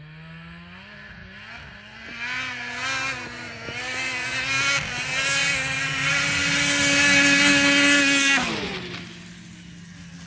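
2003 Ski-Doo Rev 600 HO snowmobile's two-stroke twin, breathing through an MBRP aftermarket exhaust can, approaching at speed with its pitch rising and wavering under throttle, loudest as it passes close by about eight seconds in. At the pass the sound drops off suddenly and falls in pitch, then goes on as a fainter drone as the sled rides away.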